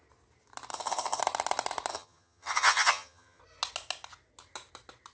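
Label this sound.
velcro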